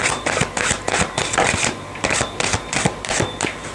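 A deck of playing cards shuffled by hand: a quick, irregular run of soft card clicks and slaps that thins out near the end.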